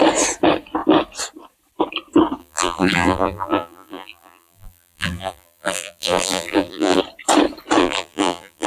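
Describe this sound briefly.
Close-miked eating.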